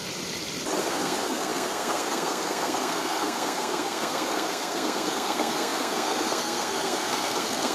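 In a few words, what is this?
stream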